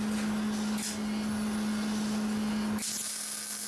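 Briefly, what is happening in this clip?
Electric arc welding on a steel rocket-stove feed tube.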